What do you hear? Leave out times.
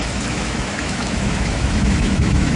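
Steady hiss of heavy rain falling onto a flooded patio and garden pond.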